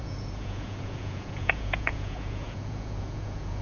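A telephone line opening for a caller: quiet line noise and hum, a thin high whine lasting about two seconds, and three quick short beeps about halfway through.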